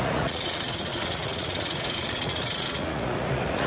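Rapid, even, high-pitched ratchet-like clicking that starts about half a second in and cuts off suddenly after about two and a half seconds.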